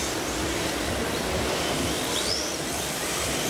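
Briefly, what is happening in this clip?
Steady whirring noise of several 1/10-scale electric RC drift cars running, with short high squeaks a few times.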